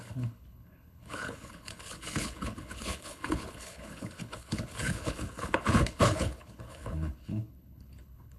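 Brown paper shipping package being torn open by hand: a run of ripping and crinkling paper, loudest about five and a half seconds in, dying down to a few faint rustles near the end.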